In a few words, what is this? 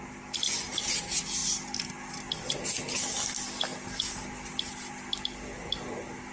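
dosimeter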